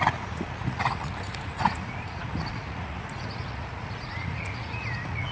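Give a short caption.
A horse cantering on a sand arena.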